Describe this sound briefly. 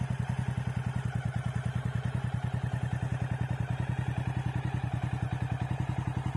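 Honda XL 600R's air-cooled single-cylinder four-stroke engine idling steadily, with even exhaust pulses and no revving.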